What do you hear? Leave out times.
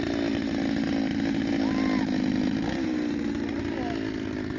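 Gas-powered two-stroke ice auger running as it bores through lake ice, a steady buzzing engine note.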